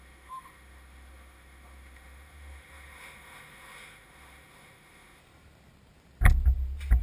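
A low steady rumble, then two loud, sharp knocks about two-thirds of a second apart near the end.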